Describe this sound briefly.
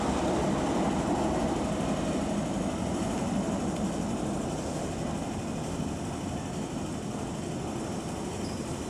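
MTR Kwun Tong Line M-Train running through the station without stopping, behind platform screen doors: a steady hum over wheel-on-rail rumble.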